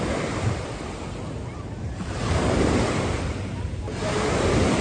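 Small sea waves washing onto a sandy beach, the surf swelling louder twice, about two seconds in and again about four seconds in, with wind buffeting the microphone.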